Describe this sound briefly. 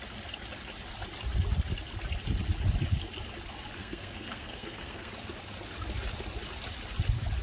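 Water trickling and splashing into a koi pond from a small waterfall, with rain pattering on the pond surface. Irregular low rumbles of wind buffeting the microphone come and go several times and are the loudest sound.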